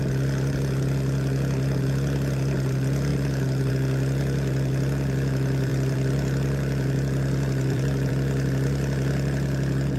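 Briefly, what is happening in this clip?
2014 Porsche 991.1 GT3's 3.8-litre flat-six cold-starting through Dundon street headers, side-muffler deletes and an Akrapovič titanium centre section.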